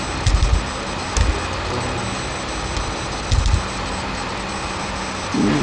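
Computer keyboard keys being pressed: a quick run of three clicks, a single click, then another run of three, over a steady electrical hum.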